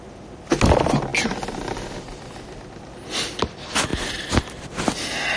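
A sharp knock about half a second in, followed by rustling and several more short clicks and knocks, then a faint humming tone near the end.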